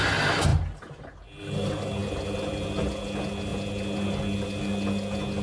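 Samsung front-loading washing machine running a wash cycle. Loud drum and motor noise cuts off abruptly with a click under a second in. After a short lull, a quieter steady motor hum with water swishing follows.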